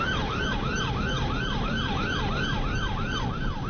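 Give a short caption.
Emergency-vehicle siren on an NHS blood service response vehicle, heard from inside the cabin.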